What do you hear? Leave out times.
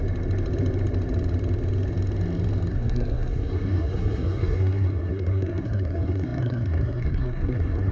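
Scooter engine running steadily at cruising speed under the riding camera, with little change in speed.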